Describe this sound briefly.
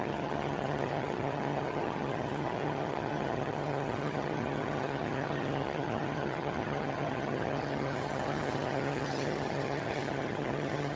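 Steady running noise of a BEML-built Mumbai Metro train, heard from inside the carriage, with a faint steady whine.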